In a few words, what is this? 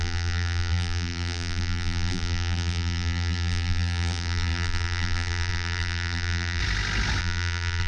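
car engine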